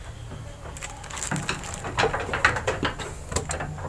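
Scattered light knocks and rattles on the wooden slats of a raised sheep pen, starting about a second in, as sheep and handler shift about.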